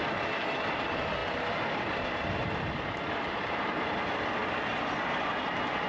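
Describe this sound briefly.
2022 Volvo VNL 760 semi-truck tractor's diesel engine running as the truck slowly turns to park, heard as a steady, noisy rumble.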